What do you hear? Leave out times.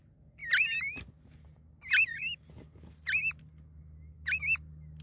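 Eastern rosellas calling from the nest.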